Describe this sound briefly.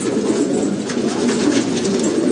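Many domestic pigeons cooing together in a small loft, a continuous low overlapping murmur.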